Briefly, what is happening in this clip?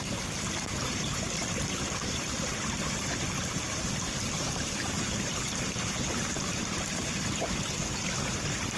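Steady trickle of a small running stream.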